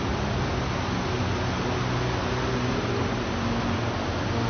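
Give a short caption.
Steady, even rush of an underground waterfall inside a cave.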